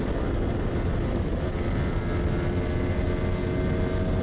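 Yamaha R15 V4M motorcycle's single-cylinder engine running at a steady cruising speed, its note holding a constant pitch, under heavy wind rush on the rider-mounted microphone.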